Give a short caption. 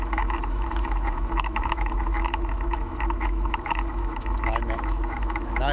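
A bicycle ridden over asphalt and footpath, heard through a handlebar-mounted action camera: a steady low wind rumble on the microphone, tyre noise, and constant small rattles and clicks.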